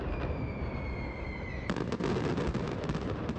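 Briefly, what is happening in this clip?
Aerial fireworks display.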